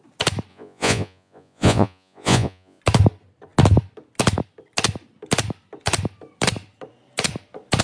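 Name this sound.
nail gun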